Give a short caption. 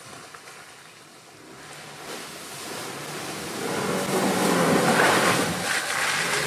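Land Rover Defender 90 P300 with its 2.0-litre four-cylinder engine driving through mud, tyres churning and splashing, under a rushing, wind-like noise.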